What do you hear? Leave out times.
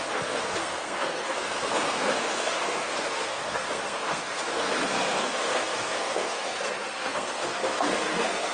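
Sea waves and surf washing, a steady rushing noise.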